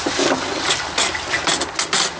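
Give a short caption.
Liquid sloshing around inside a removed John Deere 2032R fuel tank and pouring out, as the tank is flushed to wash out leaf debris, with irregular knocks and clatter from handling the tank.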